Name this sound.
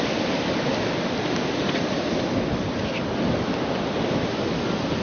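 surf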